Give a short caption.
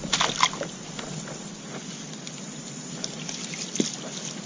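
Light water sloshing and a few sharp knocks.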